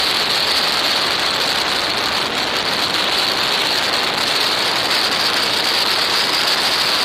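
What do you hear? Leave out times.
Steady rushing wind and road noise on the microphone of an action camera mounted on a motorcycle riding at road speed.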